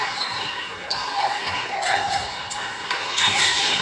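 Basketball game in a gym: many voices talking and calling out in an echoing hall, with a ball bouncing on the court. Several sharp knocks come close together near the end.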